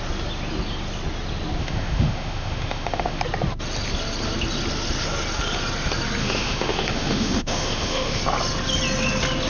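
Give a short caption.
Outdoor lakeside ambience.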